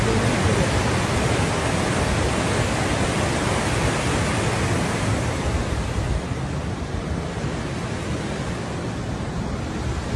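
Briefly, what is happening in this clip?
Floodwater rushing in a swollen mountain torrent thick with mud and debris.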